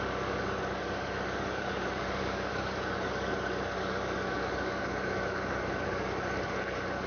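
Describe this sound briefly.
Air-cooled Onan B-series engine running steadily while its points ignition timing is checked with a timing light. The timing marks line up, so the engine is correctly timed.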